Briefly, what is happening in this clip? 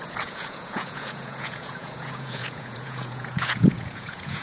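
Splash-pad water jets spraying and spattering onto wet concrete: a steady hissing wash scattered with light taps.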